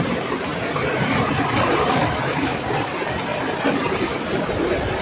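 Heavy rain falling on a polycarbonate greenhouse roof and walls, heard from inside as a steady, dense hiss.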